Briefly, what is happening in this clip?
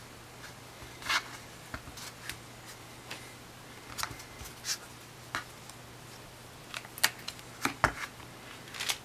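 Irregular handling noise from a rubber Speck ToughSkin iPhone case: soft clicks, rubs and scrapes as the case is flexed and gripped and the phone is slid out of it. A faint steady low hum lies underneath.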